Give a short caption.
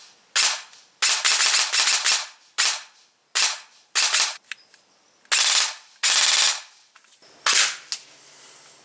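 PW9 electric airsoft submachine gun firing.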